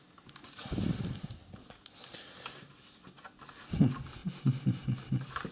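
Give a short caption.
Light clicks, taps and knocks of hands handling the plastic and metal parts of a ThinkPad E550 laptop's motherboard, fan and cables.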